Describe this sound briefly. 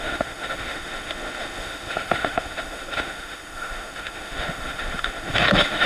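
Mountain bike rolling over a dirt trail, picked up by a chest-mounted action camera: the bike and camera rattle with knocks from bumps.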